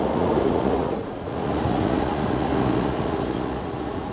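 Steady rumble of a car driving, heard from inside the cabin, with road and engine noise dipping briefly about a second in.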